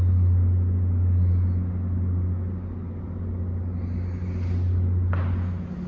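A steady low hum runs throughout, with a brief rustle or scuff about five seconds in.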